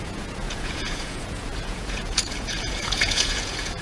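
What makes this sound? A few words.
fish splashing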